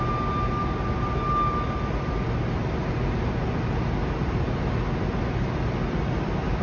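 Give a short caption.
Steady, unchanging drone of ship's engine-room machinery.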